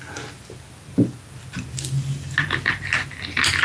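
A person drinking soda straight from a two-liter plastic bottle: a few soft clicks and gulps, then a loud breathy exhale near the end as the drink finishes.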